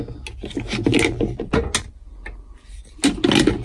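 Plastic-bodied quick-grip bar clamps being handled and laid down on a wooden workbench: a scatter of light clicks and knocks, coming thicker near the end.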